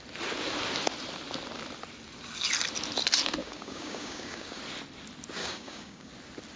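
Rustling handling noise with wind on the microphone, and a short burst of crackling and crunching about two and a half seconds in as a hand works in the slushy snow at an ice-fishing hole.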